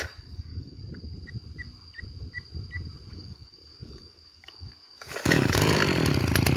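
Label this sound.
brush cutter engine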